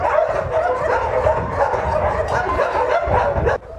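A crowd of kennelled dogs barking and yelping over one another in a continuous din, which cuts off suddenly near the end.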